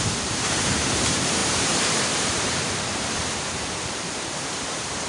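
Ocean surf breaking on jagged coastal rocks: a wave crashes and throws up spray as it begins, then the wash of the surf goes on steadily, slowly easing. Wind buffets the microphone with low rumbles.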